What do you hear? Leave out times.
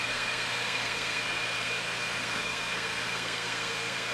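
Elegoo Neptune 4 Max 3D printer running a print.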